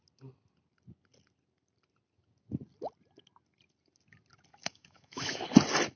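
A large fish tangled in a wet nylon gill net being hauled over the side into a small boat: a few faint knocks and wet handling sounds, then a loud, brief burst of wet rustling with a thud about five seconds in as the net and fish come aboard.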